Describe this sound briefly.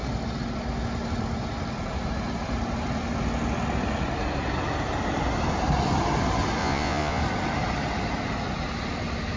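Road traffic with a bus engine running: a steady low rumble and hum.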